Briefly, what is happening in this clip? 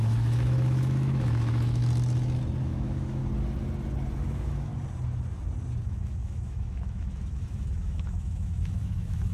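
Classic American V8 cars rolling out, with a deep engine rumble throughout.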